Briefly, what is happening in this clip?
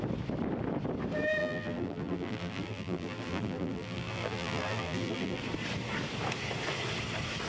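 Goods wagons of a steam-hauled freight train rolling past, wheels clattering and rumbling over the track.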